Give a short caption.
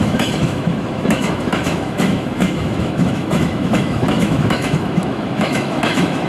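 Passenger coaches of a departing train rolling past, their wheels clicking over rail joints and switches in clickety-clack.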